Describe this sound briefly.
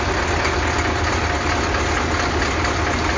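Winton diesel marine engine running steadily, heard up close in the engine room: a loud, even, deep drone with no change in speed.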